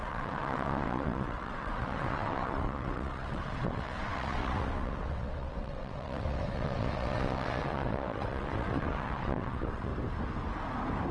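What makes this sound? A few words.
wind noise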